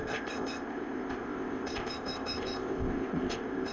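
An RF meter's detection beeper: a quick run of four or five high beeps about every two seconds, one run for each 3-microsecond pulse of the 2.4 GHz signal it is picking up. A steady low hum runs underneath.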